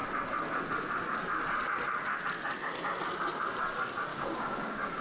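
Model train running on the layout: a steady mechanical whirr with fast, even clicking.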